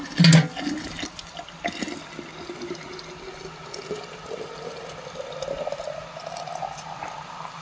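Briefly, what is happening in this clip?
Water pouring from the spout of a metal samovar into a metal thermos flask. The pitch rises steadily as the flask fills.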